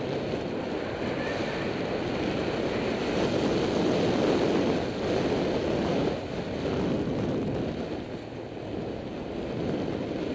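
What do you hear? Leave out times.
Motorbike riding along a winding road heard from a bike-mounted action camera.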